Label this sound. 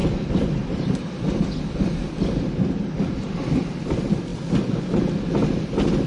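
car tyres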